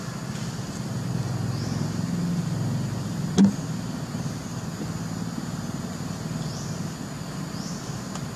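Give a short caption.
Outdoor ambience.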